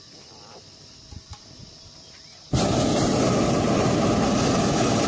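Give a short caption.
Hot air balloon's propane burner firing overhead.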